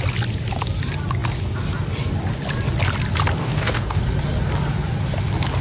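Hands squeezing and churning a slurry of crumbled sand and cement in a tub of water: wet sloshing and squelching with many small gritty crackles, over a steady low rumble.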